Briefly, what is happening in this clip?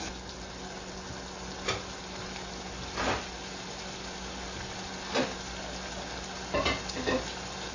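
Chopped onions and ginger sizzling in oil in a saucepan while being stirred with a wooden spoon.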